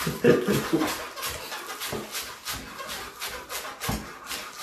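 Chef's knife chopping spring onions on a wooden cutting board: quick, even knocks of the blade on the board, about three a second.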